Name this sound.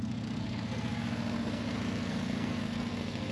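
car engine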